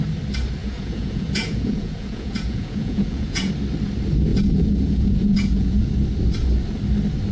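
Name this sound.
clock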